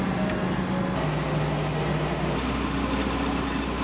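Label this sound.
motor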